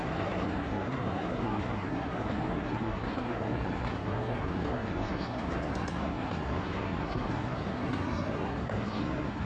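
Steady outdoor ambience of a city park: a low hum of distant traffic, with the walker's footsteps and a few faint bird chirps.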